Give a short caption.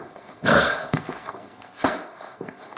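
Knocks and rustling as a person moves about and bends down close by.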